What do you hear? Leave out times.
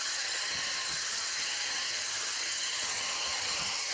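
Dyson DC59 Motorhead cordless stick vacuum running steadily on a hard floor: a loud, high-pitched motor whine over rushing airflow.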